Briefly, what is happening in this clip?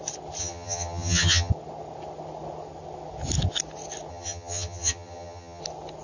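Hard plastic clicks and taps from a lip gloss tube and its square cap being handled and worked open, with a few dull thumps among them. A faint steady hum runs underneath.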